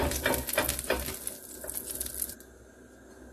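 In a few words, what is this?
sizzling butter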